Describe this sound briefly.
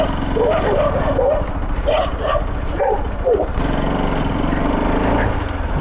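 Dogs barking in short repeated calls, in two spells.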